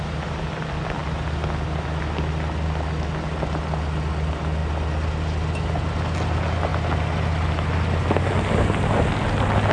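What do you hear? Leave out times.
2022 Chevrolet Silverado ZR2's 6.2-litre V8 running at a low, steady crawl as the truck rolls past over loose gravel, its tyres crunching and popping small stones.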